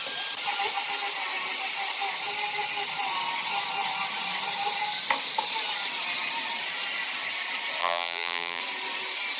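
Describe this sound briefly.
A power tool working wood, running steadily with its motor pitch wavering as the load changes.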